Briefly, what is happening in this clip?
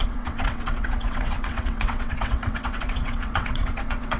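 Typing on a computer keyboard: a continuous run of irregular key clicks as a sentence is typed out.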